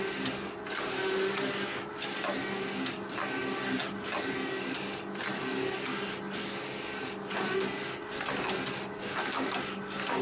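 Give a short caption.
Computerized flat knitting machine for shoe uppers running, its carriage traversing the needle beds with a steady mechanical hum.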